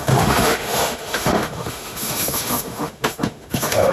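Cardboard box flap being opened and a polystyrene foam packing insert lifted out: rustling and scraping with several light knocks.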